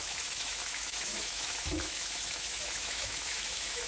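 Chicken wingettes frying in hot oil in a pan, a steady sizzle. A low thump comes about two seconds in and a sharp click near the end.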